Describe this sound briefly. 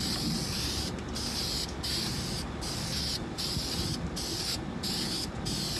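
Aerosol spray paint can hissing in many short bursts with brief gaps between them, laying a colour coat onto a guitar body.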